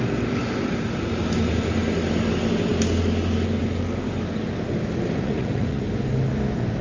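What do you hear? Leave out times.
Motor vehicle engine running steadily under way, its pitch shifting now and then.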